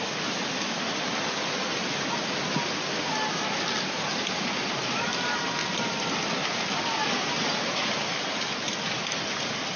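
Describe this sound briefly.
Tsunami floodwater surging through a town with wrecked houses and debris, a steady rushing noise with occasional sharp cracks of timber and wreckage breaking.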